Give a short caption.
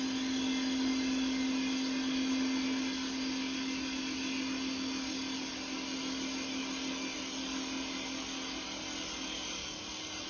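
CNC wood lathe running, spinning a wooden spindle while its head shapes it.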